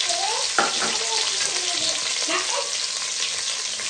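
Sliced onions sizzling in hot oil and ghee in an aluminium pressure cooker, a steady hiss just after they go in, with a light knock about a second in.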